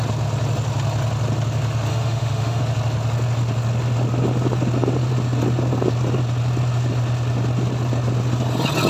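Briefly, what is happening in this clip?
Small vehicle engine running steadily as a low drone, heard from aboard an open-sided vehicle.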